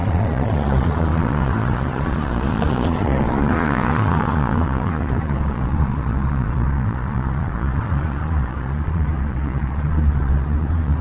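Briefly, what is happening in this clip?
Road traffic driving over a railroad crossing: a steady rumble of car tyres and engines.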